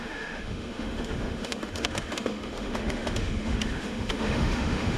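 Mountain bike rolling along a dirt trail: a steady low rumble of tyres and wind on the microphone, with sharp clicks and rattles from the bike, most of them around two to three seconds in.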